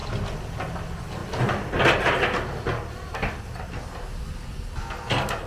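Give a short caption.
Kobelco SK250 long-reach excavator's diesel engine running under load as the hydraulics lower the long arm to the ground, a steady low rumble broken by repeated short bursts of hissing and rattling.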